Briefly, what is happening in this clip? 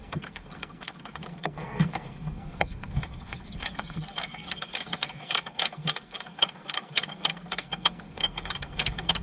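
Ratchet wrench clicking in quick runs as spark plugs are loosened and unscrewed from a three-cylinder engine's cylinder head.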